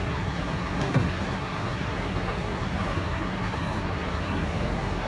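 Steady low mechanical hum, with a single short knock about a second in.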